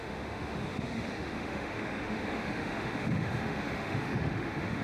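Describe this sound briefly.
Wind blowing on the microphone: a steady rushing noise, with irregular low buffets a few times.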